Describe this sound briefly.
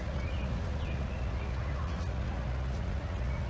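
Steady low machine hum with a few faint, short bird chirps over it.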